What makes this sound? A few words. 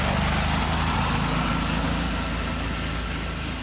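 buggy engine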